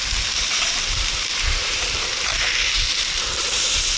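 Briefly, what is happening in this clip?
Bacon-wrapped pork medallions sizzling on a hot stone in campfire embers.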